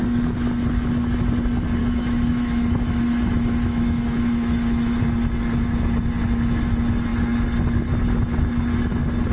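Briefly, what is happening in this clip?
Jawa Babetta 210 moped's small two-stroke single-cylinder engine running at a steady cruising speed, one even engine note over a low rumble.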